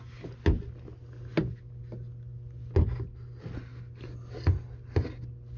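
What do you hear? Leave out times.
Handling noises from work at close range.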